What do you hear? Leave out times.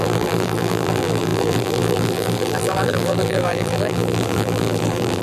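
John Deere tractor's diesel engine running steadily while the tractor is driven along.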